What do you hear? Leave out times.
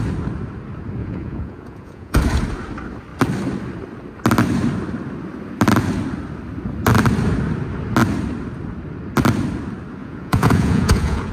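Fireworks display going off.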